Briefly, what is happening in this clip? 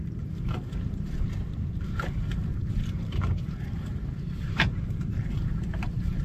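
Gill net being hauled hand over hand into a wooden outrigger boat.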